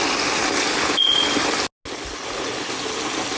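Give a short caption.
Crawfish cooking in broth and sauces in a pot, a steady bubbling sizzle.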